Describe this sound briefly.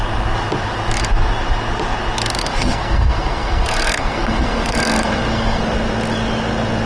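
Socket wrench ratcheting on a car battery terminal nut in a few short rasping bursts, with scattered clicks, over a steady low background rumble.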